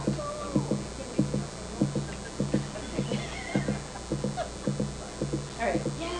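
Soft, evenly paced footsteps, about three knocks a second, with faint murmured voices in the background.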